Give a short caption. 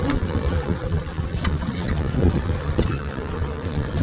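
Go-kart being driven on an indoor track: a steady low rumble from the moving kart, with scattered clicks and knocks throughout.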